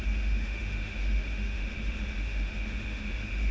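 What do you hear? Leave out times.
Steady flight-deck noise of an Airbus A320-214 on final approach.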